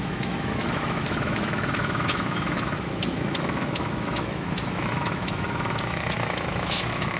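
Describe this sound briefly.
CC 201 diesel-electric locomotive running steadily as it moves slowly along the station tracks, with frequent sharp clicks throughout.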